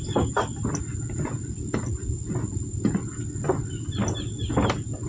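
Footsteps on a wooden plank boardwalk, short knocks about two a second, over a steady high-pitched hum.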